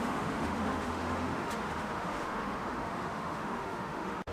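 Street traffic noise from a vehicle going by close on the road: a steady rush that starts suddenly and slowly eases off, cutting out for an instant near the end.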